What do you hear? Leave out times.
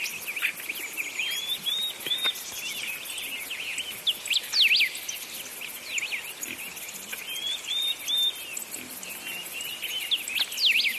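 Birdsong.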